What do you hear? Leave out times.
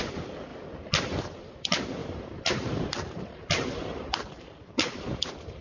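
The TXB 539 "Ziomek" 25-shot, 25 mm firework cake firing its shots one after another as sharp launch and burst reports.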